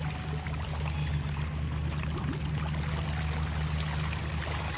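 Water splashing and churning as a mass of fish thrash at the surface, fighting over thrown feed.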